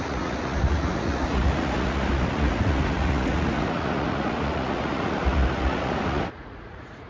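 Surf and shallow water rushing at a sandy creek mouth, with wind gusting on the microphone. The rush stops abruptly about six and a half seconds in, leaving a much quieter background.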